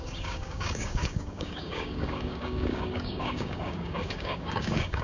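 A dog close by, with walking and rustling sounds and two sharp knocks, one about half a second in and a louder one near the end.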